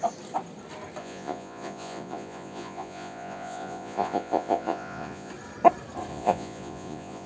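Aseel chickens clucking in short separate calls, with a quick run of several in the middle and the loudest single cluck about five and a half seconds in.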